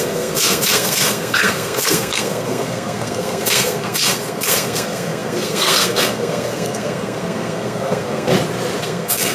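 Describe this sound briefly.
Irregular, typewriter-like clicking.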